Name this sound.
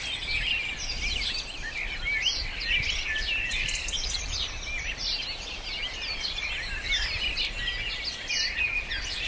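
birds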